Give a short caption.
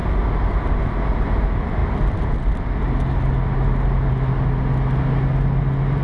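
Porsche 987 Boxster S flat-six engine droning steadily in the cabin while driving, over road and tyre noise. The engine note fades out a couple of times.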